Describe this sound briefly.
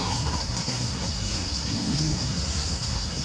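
Macaque giving a few short cries that rise in pitch.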